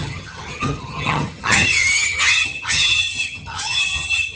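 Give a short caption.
Piglets squealing as they are caught and held.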